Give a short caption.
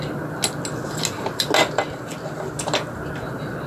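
Small metal scissors snipping sewing thread.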